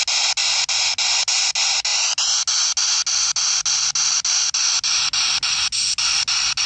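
P-SB7T spirit box sweeping through radio frequencies through its small speaker: hissing static chopped into short pulses about five times a second as it scans from station to station.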